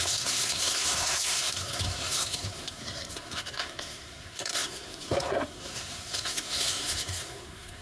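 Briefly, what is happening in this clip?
Gloved hands handling a laptop LCD panel in its plastic bezel and working its mounting screws with a small screwdriver: rustling, light scrapes and small clicks.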